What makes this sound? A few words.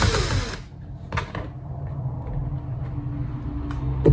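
electric screwdriver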